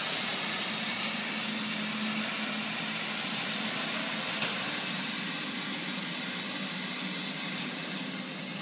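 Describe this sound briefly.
Neato robot vacuum running.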